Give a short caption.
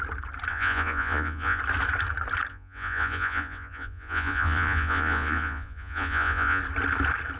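Water rushing and splashing along the nose of a stand-up paddleboard, picked up close by a board-mounted GoPro, over a low rumble.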